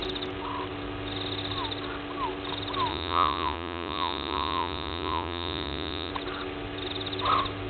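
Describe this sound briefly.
Night-time animal calls.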